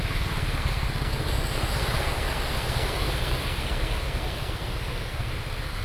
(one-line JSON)
{"title": "溪口, 淡水區, New Taipei City - On the coast", "date": "2016-11-21 16:07:00", "description": "On the coast, The sound of the waves, Aircraft sound", "latitude": "25.24", "longitude": "121.45", "timezone": "Asia/Taipei"}